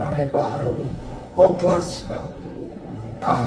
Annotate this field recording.
Ladislav Mrkvička čte ve Výčepu vína U Hrabala úryvek z knihy V rajské zahradě trpkých plodů o Hrabalovi a jeho životě v Libni od Moniky Zgustové . Noc literatury změnila na jeden večer pusté ulice kolem Palmovky v živou čvrť plnou lidí kvačících z jednoho místa čtení na druhé.